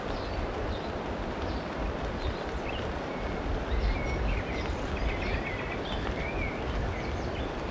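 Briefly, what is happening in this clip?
Steady rain patter with birds chirping on and off.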